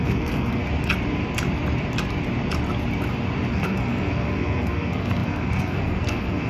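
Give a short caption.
A person chewing fried adobo and eggplant close to the microphone, with many small wet clicks and smacks scattered through, over a steady low background noise.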